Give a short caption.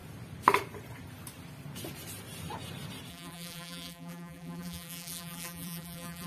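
A car's door panel being hand-sanded with sandpaper: a steady scratchy rubbing that breaks off briefly a few times, as the paint is sanded down for repainting.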